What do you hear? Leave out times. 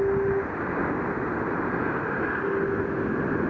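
Race committee's finishing horn sounding two long steady blasts as a yacht crosses the finish line.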